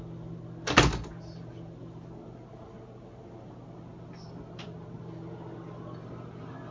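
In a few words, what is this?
room hum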